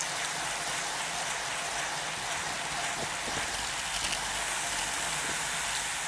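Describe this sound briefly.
A bunch of road bikes rolling together.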